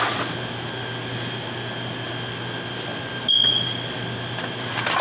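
Plastic cling film being drawn off the roll in its cardboard dispenser box, with a rustle at the start, a brief high squeak about three and a half seconds in, and crinkling clicks near the end. A steady hum of kitchen ventilation runs underneath.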